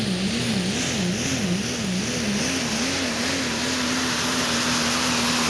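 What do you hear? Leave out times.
Super stock diesel 4x4 pulling truck under full throttle on a pull.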